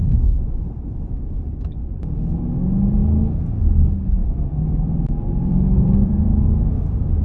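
2005 Ford Mustang GT's 4.6-litre V8 purring, heard from inside the cabin while driving. The revs climb, dip about halfway through at a gear change, and climb again.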